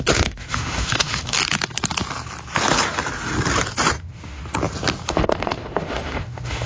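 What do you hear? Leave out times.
Plastic packaging crinkling and rustling in the hands close to the microphone, with irregular crackles throughout.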